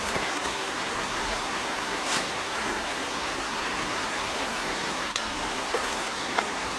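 Steady rushing of running stream water, with a few faint knocks.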